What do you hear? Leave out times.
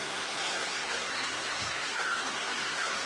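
Steady rush of flowing water.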